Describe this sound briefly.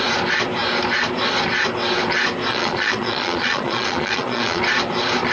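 Modified Epson C86 inkjet printer printing onto a copper-clad board.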